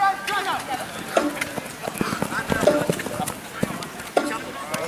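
Jugger players shouting to one another across the pitch during play, with a few sharp knocks scattered among the shouts.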